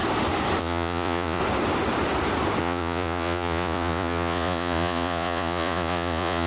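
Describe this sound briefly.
Small three-tiered waterfall on a mountain stream, water cascading over boulders into a pool with a steady, even rushing.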